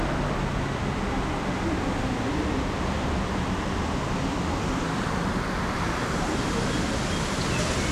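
Steady hum of city street traffic, with faint voices in the background.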